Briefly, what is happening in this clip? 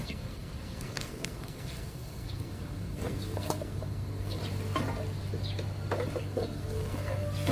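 Plastic rubbish crinkling and rustling in short, irregular bursts as it is stuffed into a woven sack, with chickens clucking now and then.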